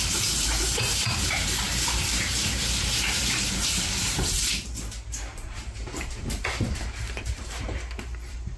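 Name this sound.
water tap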